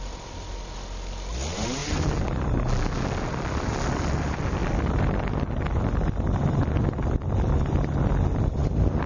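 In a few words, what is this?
drone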